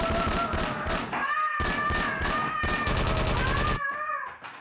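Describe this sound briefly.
A man yelling at a high pitch, his voice sliding up and down.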